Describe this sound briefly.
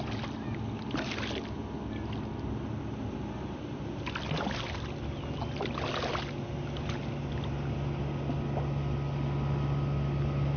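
A few short splashes as a summer flounder is handled in shallow water.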